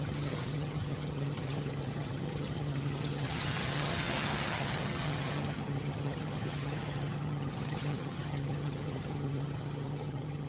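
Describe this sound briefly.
Distant low rumble of a Japan Airlines Boeing 787-8's GEnx turbofan engines as the airliner climbs away after takeoff.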